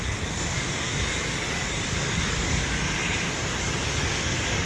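Wind buffeting the camera microphone: a steady low rumble with a faint hiss over it.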